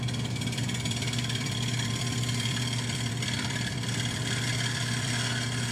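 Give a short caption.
Wood lathe running with a steady motor hum.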